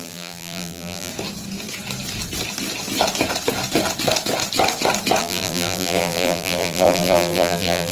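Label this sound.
spoon mixing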